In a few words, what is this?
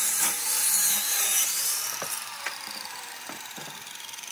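miter saw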